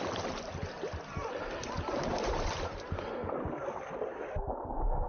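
Shallow spring water rushing and splashing over a rocky bed around someone wading through it. Near the end the sound suddenly turns muffled and dull.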